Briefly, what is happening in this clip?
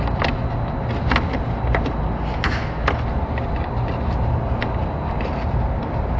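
Scattered light clicks and taps as rubber bump stops are handled and pressed into holes in a trunk lid.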